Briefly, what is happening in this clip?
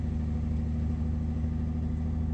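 1952 Dodge Meadowbrook's flathead straight-six running with its exhaust cut off, heard from inside the cabin while driving.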